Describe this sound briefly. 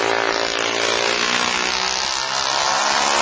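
Vintage motorcycle engines racing past on a circuit, their engine notes rising as they accelerate and falling away as they pass, with a rider going through the gears. Recorded through a low-fi camera microphone with a lot of hiss.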